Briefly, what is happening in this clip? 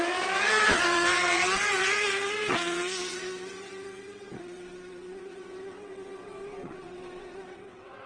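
Suzuki GSX-R1000's inline-four engine launching hard off the drag-strip line and accelerating flat out. Four brief cuts break the sound as it shifts up through the gears, and it fades as the bike pulls away.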